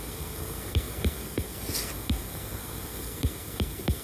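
Stylus tip tapping on a tablet's glass screen while handwriting. About nine faint, sharp clicks come at irregular spacing.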